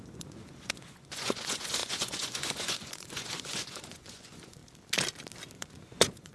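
Wood campfire crackling with sharp pops. From about a second in come a few seconds of dense crunching and rustling as a gloved hand shifts the burning logs. There are two loud sharp snaps near the end.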